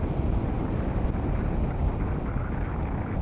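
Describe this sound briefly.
Steady rush of airflow buffeting the onboard camera of a Radian RC glider in flight, with no distinct motor tone, and a faint steady high whine underneath.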